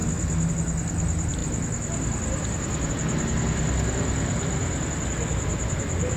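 Steady low mechanical rumble and hum with a constant thin high-pitched whine over it; the hum grows louder near the end.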